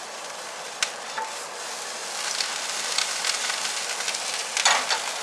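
Thin pancake batter sizzling in a hot non-stick pan, starting suddenly as the batter hits the pan and growing a little louder. A sharp click about a second in and a louder crackle near the end stand out over the steady hiss.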